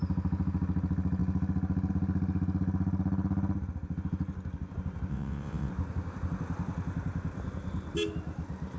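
Motorcycle engine fitted with an aftermarket exhaust, running steadily under way, then dropping off about three and a half seconds in as the throttle eases. A short horn toot sounds near the end.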